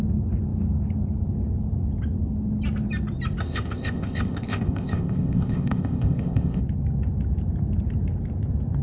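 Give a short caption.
A motor running steadily with a low rumble and a faint hum that shifts a little in pitch.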